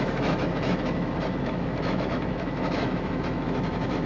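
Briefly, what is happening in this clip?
Farm tractor engine running steadily, with irregular clattering and rattling over it.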